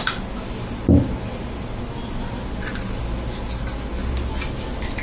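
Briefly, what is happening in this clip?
Small hard plastic clicks and taps as action-camera batteries, their snap-shut plastic cases and a battery charging hub are handled.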